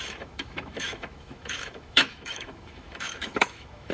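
Ratchet wrench being worked on a bolt: a run of about six short ratcheting strokes, roughly one every 0.8 seconds, with two sharper metal clicks among them.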